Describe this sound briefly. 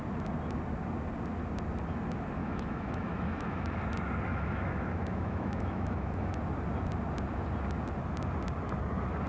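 Steady road and engine noise of a car driving along a city street, picked up from inside the moving car.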